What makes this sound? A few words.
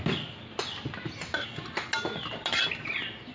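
cookware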